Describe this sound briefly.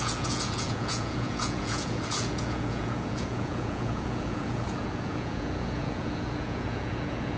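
Espresso machine steam wand steaming milk in a pitcher.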